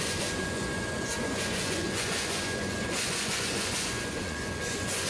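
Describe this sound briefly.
Freight cars of a long train rolling past close by: steady noise of steel wheels on rail with repeated clicks as wheels cross rail joints, and a faint, thin, steady high tone throughout.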